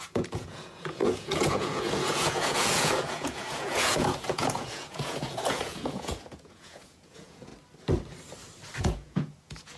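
Plastic packaging crinkling and a cardboard box rustling as the laptop's charger is pulled out, loudest about four seconds in. A few short knocks and thumps follow as it quiets down.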